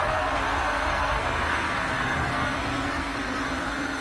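Steady background noise with a low, fluctuating rumble and a faint steady hum underneath.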